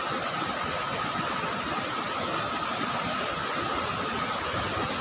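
Flooded river rushing past in a steady, even stream of noise: fast, muddy floodwater running after heavy rain.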